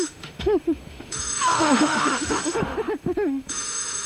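A telephone ringing, each ring about a second and a half long and coming round every two and a half seconds or so, with a voice heard under and between the rings.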